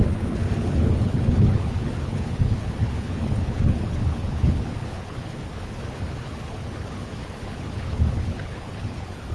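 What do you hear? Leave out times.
Heavy rain falling steadily, with low rumbles of thunder that come and go.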